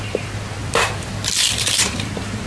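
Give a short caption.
Hatchet chopping and splitting small pieces of wood into kindling on a log.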